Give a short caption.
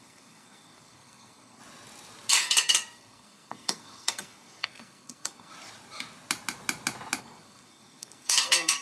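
Kitchen prep clatter: utensils and dishes clinking and knocking, and a spatula stirring vegetable batter in a glass bowl.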